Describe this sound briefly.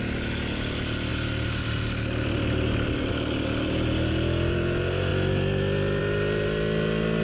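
A DIY moped's 49cc engine heard while riding.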